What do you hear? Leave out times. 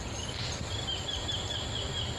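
Outdoor ambience.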